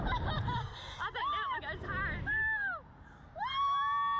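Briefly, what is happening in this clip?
Two women on a slingshot ride laughing and shrieking, with wind buffeting the microphone.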